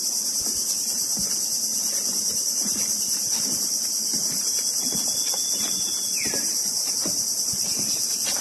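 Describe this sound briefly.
Steady, high-pitched insect chorus shrilling without a break.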